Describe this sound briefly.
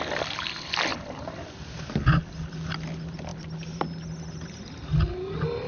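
A small electric thruster motor on a kayak.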